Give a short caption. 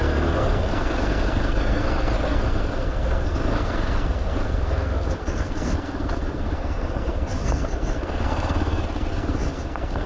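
Hero Xpulse 200's single-cylinder engine running as the motorcycle rides over a rough, rocky off-road trail, with frequent knocks and clatter from the bike bouncing over the ground.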